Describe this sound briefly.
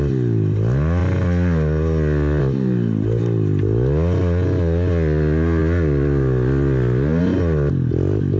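Small pit bike engine revving up and down over and over as it is ridden around a dirt track.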